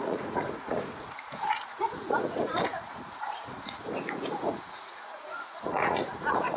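Footsteps and passers-by talking on a pier walkway, with a dog giving a short bark about five and a half seconds in.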